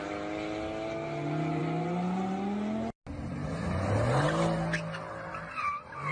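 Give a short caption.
A race car's engine accelerating hard.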